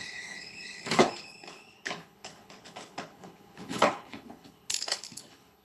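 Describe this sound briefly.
Screws, metal parts and panels of an amplifier clicking and knocking as its wooden side panels and cover are taken off.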